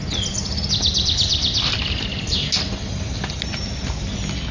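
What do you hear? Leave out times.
Birds chirping outdoors.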